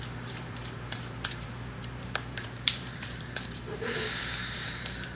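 Tarot cards being shuffled by hand: scattered soft clicks and slaps of card on card, with a breathy hiss lasting about a second about four seconds in, over a steady low hum.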